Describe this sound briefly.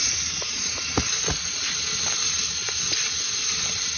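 Motorized LEGO car wash running: its electric motors and plastic gears whir steadily with a hiss, with scattered light clicks from the moving parts.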